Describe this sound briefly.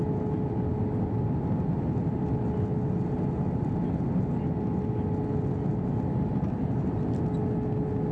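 Steady cabin drone of an Airbus A321-212 in flight, the noise of its CFM56 engines and the airflow heard from a window seat, with a faint humming tone that shifts slightly in pitch now and then.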